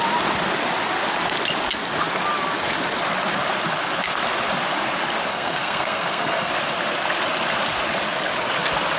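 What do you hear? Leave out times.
Steady rush of a shallow, rocky stream, with a few sharp clicks.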